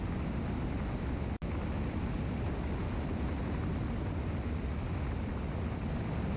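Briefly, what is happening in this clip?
Cessna 172 in cruise flight: the steady drone of its piston engine and propeller under a loud, even rush of airflow over the wing-mounted camera.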